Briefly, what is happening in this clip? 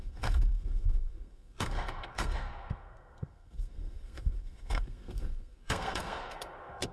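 Pistol fired from inside a pickup truck's cab, out through the open side windows: a string of shots.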